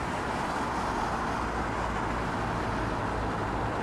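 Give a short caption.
Road traffic going by.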